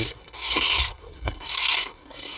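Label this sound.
barn owl chick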